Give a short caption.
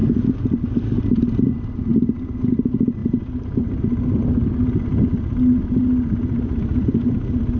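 Dirt bike engine running steadily under way over a gravel track.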